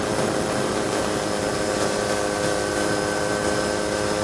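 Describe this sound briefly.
Camera helicopter's turbine and rotor running steadily, heard from on board as an unchanging drone with several held tones.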